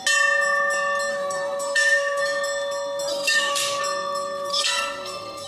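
Hanging brass temple bells rung by hand, about five strikes, each one ringing on so that the tones overlap into a continuous metallic ring.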